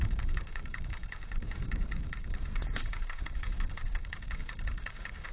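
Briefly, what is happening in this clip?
Jerry Howell Farm Boy model single-cylinder hit-and-miss petrol engine running.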